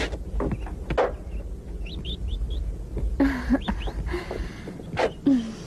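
Scattered sharp knocks and thumps, the loudest about a second in, with a few short high chirps like a bird's about one and a half seconds in.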